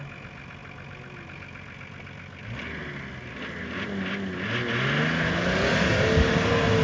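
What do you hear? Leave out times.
Nissan 4x4's engine revving hard as it churns through a deep pit of mud and water, over the noise of spinning tyres and churned mud.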